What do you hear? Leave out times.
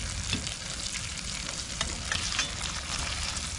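Crappie fillets frying in oil in a stainless steel skillet, a steady sizzle with fine crackling.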